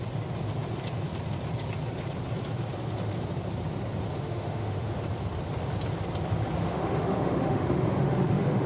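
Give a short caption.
Automatic gantry car wash heard from inside the car.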